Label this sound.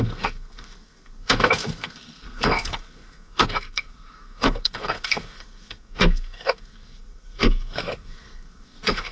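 pickaxe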